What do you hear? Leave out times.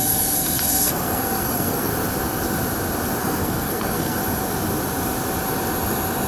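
Jet airliner's turbines running on the apron: a steady whine over a broad rumble.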